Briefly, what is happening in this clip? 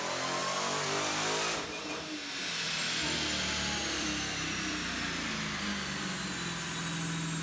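Dodge Challenger SRT Hellcat Redeye's supercharged V8 on a chassis dyno.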